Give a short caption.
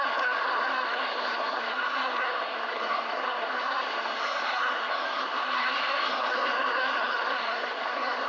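2006 Eurocopter EC135 T2+ helicopter's twin turbines and rotor running with a steady whine as it lifts off a helipad and climbs away.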